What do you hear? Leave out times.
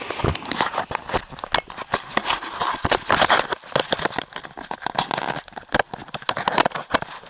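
Handling noise on an action camera's own microphone: irregular scraping, rustling and sharp clicks as the camera rubs against skin and clothing while it is moved and fitted.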